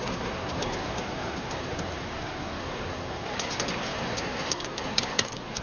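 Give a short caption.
Metal hand tools and small bicycle parts clinking as a wrench works on the rear axle fittings of an electric-assist bicycle.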